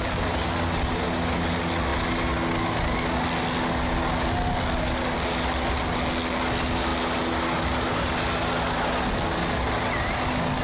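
Light single-engine helicopter hovering low overhead: a steady, unbroken rotor and turbine noise with a constant engine hum under it.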